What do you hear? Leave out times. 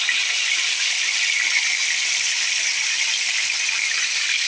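Hot oil sizzling steadily around whole fish shallow-frying in a pan.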